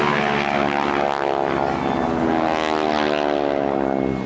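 A North American SNJ (T-6 Texan) trainer's nine-cylinder Pratt & Whitney R-1340 radial engine and propeller are loud as the plane flies past. Its pitch drops over the last couple of seconds as it goes by.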